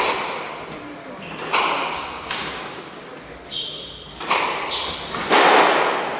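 Squash rally: the ball cracks off rackets and the court walls about six times, at uneven spacing, each hit ringing briefly in the court, the loudest about five seconds in. Short squeaks of court shoes on the wooden floor come between the hits.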